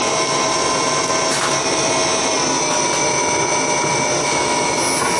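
Homemade hot air gun running: its small DC fan whirs steadily with a thin motor whine and a hiss of blown air. There are a couple of faint clicks.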